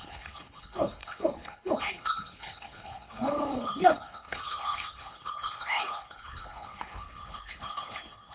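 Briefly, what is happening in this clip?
A herd of goats and sheep bleating again and again.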